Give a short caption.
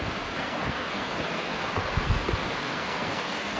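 Mountain stream rushing over rocks, a steady even rush of water.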